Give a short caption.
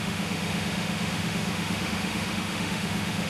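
A 1954 Chevrolet Bel Air restomod's LT1 fuel-injected V8 idling steadily.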